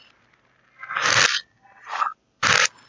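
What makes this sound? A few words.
beads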